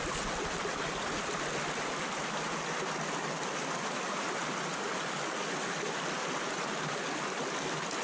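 Shallow creek running over a rocky bed: a steady rush of water.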